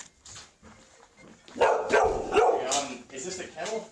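A dog barking several times in quick succession about two seconds in, then a few quieter barks.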